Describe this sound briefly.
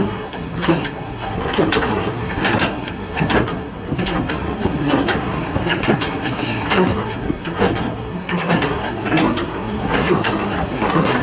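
Ship's anchor windlass letting the anchor chain run out, the links clanking over and over against a rough rumble, with a steady hum running under it.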